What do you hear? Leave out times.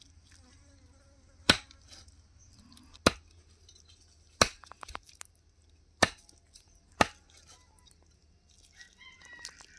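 Chopping with a knife on a board.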